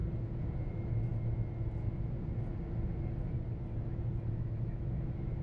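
Steady cockpit noise of a Boeing 747 in its climb: a constant low rumble of airflow and engines with a steady hum running through it.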